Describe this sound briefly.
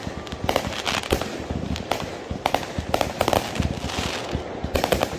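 Consumer aerial fireworks going off: a rapid, irregular run of sharp bangs from launches and bursts.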